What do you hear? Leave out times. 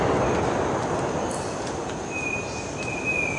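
Rainforest ambience.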